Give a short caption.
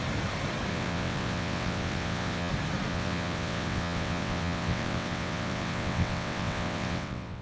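Istobal M12 rollover car wash's dryer blowers, a loud steady rush of air, as the gantry passes over the car.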